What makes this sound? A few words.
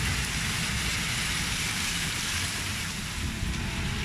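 rain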